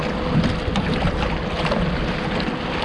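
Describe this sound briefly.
Water lapping and splashing against a small boat's hull, with scattered light taps, a faint steady hum and wind on the microphone.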